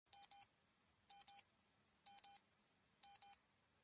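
Alarm beeping: a high-pitched double beep, repeated about once a second.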